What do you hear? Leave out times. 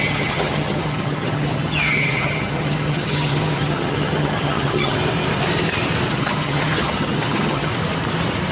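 Steady high-pitched drone of insects.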